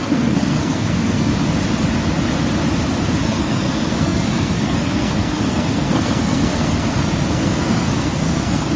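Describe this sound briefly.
The Bagmati River in flood: a loud, steady rush of muddy floodwater churning and tumbling over a step in the riverbed.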